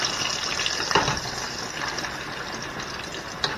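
Breaded chicken strips frying in hot oil in a pot: a faint, steady sizzle, with a light knock about a second in.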